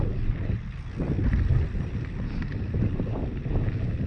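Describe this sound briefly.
Wind buffeting a GoPro's microphone, with tyre noise on dirt and rattling knocks from a Specialized S-Works Demo 8 downhill mountain bike ridden fast over rough ground.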